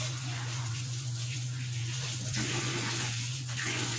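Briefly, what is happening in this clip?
Tap water running into a sink while a clear refrigerator shelf is rinsed and scrubbed by hand, with knocks of the shelf against the sink.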